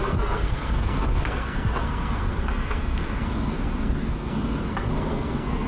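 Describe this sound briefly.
Wind rumbling on the microphone of a handlebar camera on a moving bicycle, with road noise and a few short knocks and rattles from the bike.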